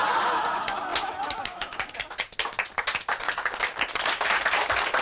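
A small group clapping their hands in quick, irregular applause. It opens with a brief loud burst of group voices that fades within the first second or two.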